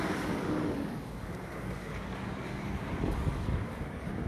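Road traffic running, a little louder in the first second, with wind rumbling on the phone's microphone.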